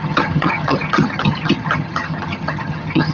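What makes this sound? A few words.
applause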